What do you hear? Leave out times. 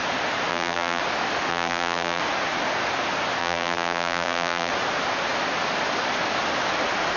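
Steady rush of white-water rapids where the Alaknanda and Mandakini rivers meet.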